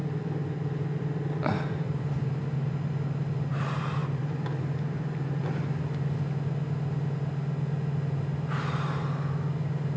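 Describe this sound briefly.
Steady low mechanical hum inside a parked semi-truck's sleeper cab. A few brief knocks and rustles come as objects on the desk are handled.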